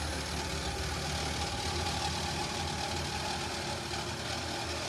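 Reciprocating saw running steadily, its blade cutting through the sheet-steel top panel of an ATM cabinet.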